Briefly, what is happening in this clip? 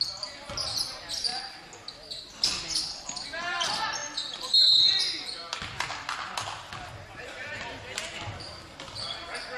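Basketball game sounds in a gym: a ball bouncing on the hardwood floor and voices from players and spectators, echoing in the hall.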